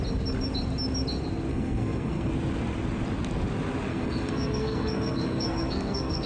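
Steady low background rumble, with a bird repeating a rapid, high two-note chirp in two runs: one near the start and one from about two-thirds of the way in.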